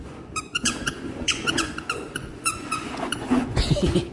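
Plush squeaky toy squeaking as a husky chews it: a string of short, high squeaks, several a second, through the first three seconds.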